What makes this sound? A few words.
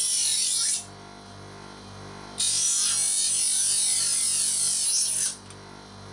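bench grinder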